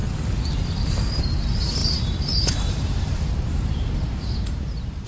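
Outdoor ambience: a low, steady rumble with a few faint high bird chirps about a half to two and a half seconds in, fading out near the end.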